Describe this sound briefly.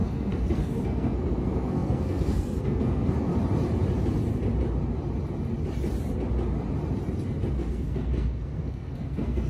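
JR East E259-series Narita Express passing through the station without stopping. Its wheels clack over the rail joints again and again.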